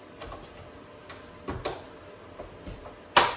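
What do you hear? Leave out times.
Toyota emblem's clip tabs snapping into the grille as it is pressed into place: a few light clicks.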